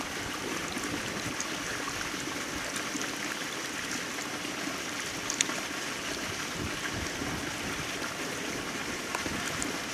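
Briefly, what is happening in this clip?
Steady outdoor rushing noise with a few faint clicks scattered through it.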